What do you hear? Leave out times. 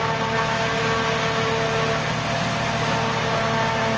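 John Deere 5830 self-propelled forage harvester running steadily while chopping maize: a continuous engine drone with several constant whining tones over it.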